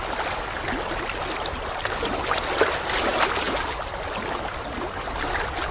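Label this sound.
lake waves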